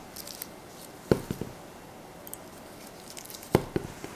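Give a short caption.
Cherry tomatoes dropped into a glass bowl of water: several separate plops and small splashes.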